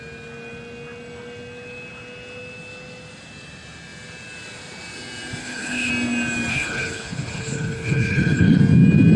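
Electric brushless motor and propeller of a small foam-board RC airplane whining in flight, faint and steady at first, then growing louder over the last couple of seconds as the plane comes in low.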